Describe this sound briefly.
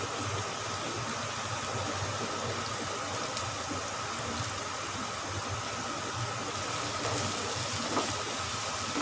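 Sliced onions sizzling steadily in hot oil in a pan on high flame, at the stage where they are turning translucent.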